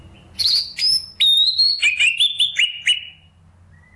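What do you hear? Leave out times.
Orange-headed thrush singing.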